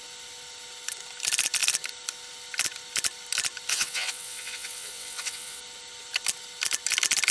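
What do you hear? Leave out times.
Cordless brad nailer firing nails into cedar cross braces.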